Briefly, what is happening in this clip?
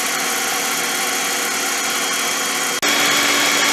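Sunbeam stand mixer's electric motor running steadily, its beaters whisking eggs and sugar for a sponge cake batter in a glass bowl.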